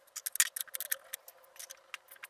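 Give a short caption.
Irregular clicks, taps and rattles of metal parts handled by hand as an angle grinder is fitted onto a homemade steel grinder stand; the grinder itself is not running.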